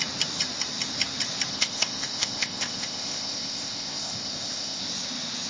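Fishing reel ticking evenly, about five clicks a second, as a lure is cranked in; the ticking stops about three seconds in. A steady high insect drone runs underneath.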